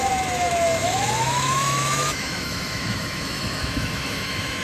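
Emergency-vehicle siren wailing in one slow sweep, falling and then rising in pitch, cut off abruptly about two seconds in. After that only a steady faint outdoor noise with a light hum remains.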